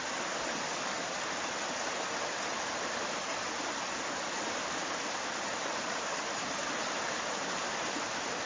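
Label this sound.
river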